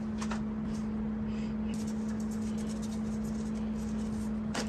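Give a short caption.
A steady low hum, broken by scattered sharp clicks and knocks.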